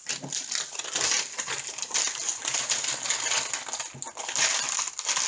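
Clear plastic packaging crinkling and rustling in short, irregular crackles as hands handle bagged strips of diamond-painting drills.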